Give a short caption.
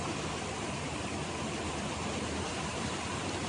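Mountain creek rushing over rock ledges in a small cascade: a steady rush of water that slowly softens.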